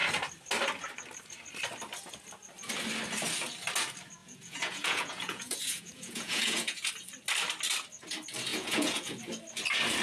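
Planks and scrap being shifted by hand in a cluttered pile: irregular knocks, clatters and scrapes of wood and loose objects knocking together.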